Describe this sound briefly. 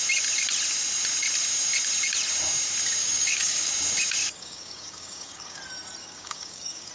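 A power tool running in three bursts, each switched on and cut off abruptly, with a steady high whine over a loud hiss: two short runs.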